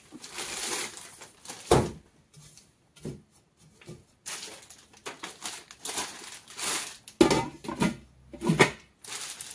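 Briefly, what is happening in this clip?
Plastic wrapping and bag rustling as they are pulled off a casserole pot, with a few louder knocks from the pot and packaging being handled.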